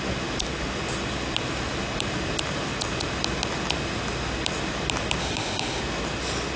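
A stylus tapping and writing on an iPad's glass screen: about a dozen short, sharp taps at an uneven pace, bunched more closely in the middle, over a faint steady hum.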